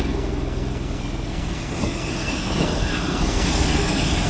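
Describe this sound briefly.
Engine of a van-mounted high-pressure sewer jetter running steadily, driving the water pump while the jetting hose is fed down a drain.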